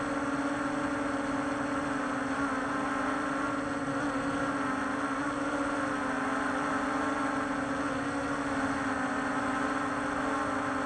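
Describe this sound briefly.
Walkera Scout X4 quadcopter's electric motors and propellers humming steadily in flight, as picked up close by its onboard camera, the pitch wavering slightly as the motors adjust.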